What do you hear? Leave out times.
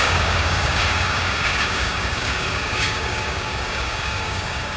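TEP70 diesel locomotive (V16 diesel engine) and its rail flaw-detector car running away, the low engine rumble and wheel noise fading steadily as the train recedes. Occasional sharp clicks of wheels passing over rail joints.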